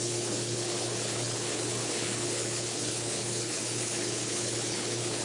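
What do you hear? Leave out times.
Gravity-feed paint spray gun hissing steadily as paint is sprayed onto plastic rocker panel covers, over a steady low hum.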